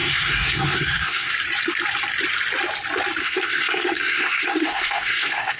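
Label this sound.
water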